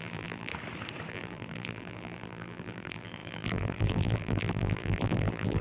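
Handling and wind noise on a phone's microphone: a faint low rumble, then from a little past halfway loud irregular rustling thumps as the phone is moved about.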